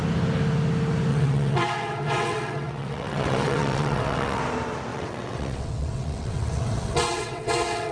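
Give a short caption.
Diesel locomotive air horn sounding one long blast.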